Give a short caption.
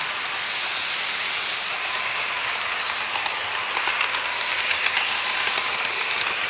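HO-scale model train cars rolling along the track, heard from a camera car inside the train: a steady rushing hiss of small wheels on rail, with a few quick clusters of clicks as the wheels pass over rail joints or turnouts.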